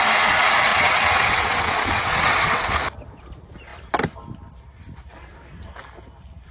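Chicken feed poured from a sack into a plastic feed silo: a steady rushing hiss for about three seconds that stops suddenly, then a single clack about a second later as the silo's lid is shut.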